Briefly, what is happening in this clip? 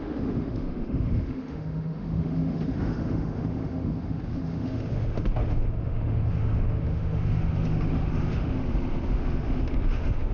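Mountain bike riding a dirt singletrack: tyres rolling over dirt and dry leaves with wind noise on the microphone, and scattered knocks and rattles as the bike hits bumps.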